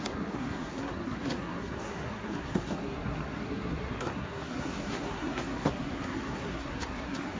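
Helicopter running, heard from inside the cabin: a steady low drone with a constant hum and a few faint clicks.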